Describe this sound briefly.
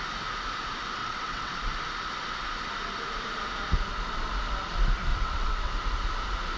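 Underground waterfall pouring down a mine shaft, a steady rushing hiss that doesn't let up, with a few faint knocks now and then.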